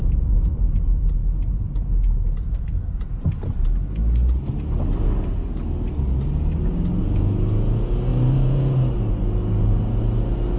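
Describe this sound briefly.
In-cabin road rumble of a BMW X3 F25 driving over a rough, patched road, with scattered light ticks and knocks from the surface and suspension.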